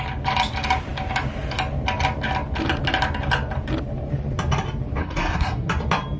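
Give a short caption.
Wood-pellet tent stove burning.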